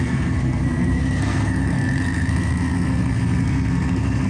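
Turbocharged four-cylinder engine of a Chrysler Conquest drag car idling steadily and loudly, with a thin high whine held over it.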